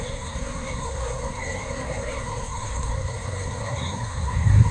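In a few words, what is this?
wind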